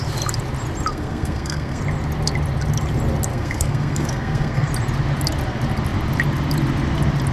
buschkrugallee: friedhof, wasserbecken, tropfender hahn - the city, the country & me: cemetery, water bassin, dropping tap
tropfender wasserhahn eines beckens zur befüllung von gießkannen
dropping tap of a small basin to fill watering cans
the city, the country & me: april 19, 2009
Germany, 24 April